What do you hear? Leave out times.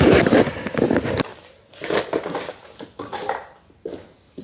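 Footsteps crunching on railway track ballast and rubble.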